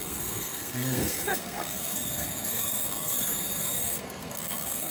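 Steady rush of ocean surf and wind on the microphone, with a brief voice-like sound about a second in.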